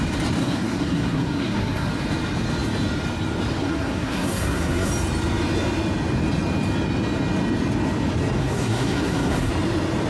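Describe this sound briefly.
Double-stack intermodal container cars rolling past at a grade crossing: a steady rumble of steel wheels on rail with light clicking over rail joints.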